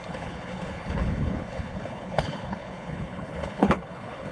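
Passenger coach rolling slowly away on jointed track over a steady rushing noise. Its wheels click sharply over the rail joints, once about two and a half seconds in and then as a quick pair near the end.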